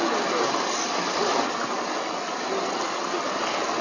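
Steady outdoor background noise, with a faint distant voice near the start.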